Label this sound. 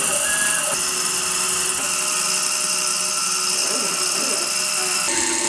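CNC mill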